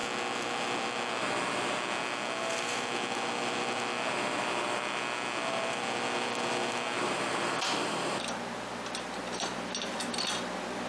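Electric arc welding on a steel bracket: a steady arc sizzle with a faint hum, which stops about two-thirds of the way through. A few sharp metal clinks and knocks follow as the welded plate is handled at a vise.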